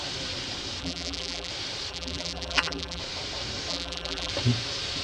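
Sliced onions sizzling in coconut oil in a metal kadai, a steady frying hiss, with one sharp click about two and a half seconds in.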